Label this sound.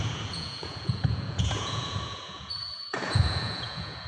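badminton rally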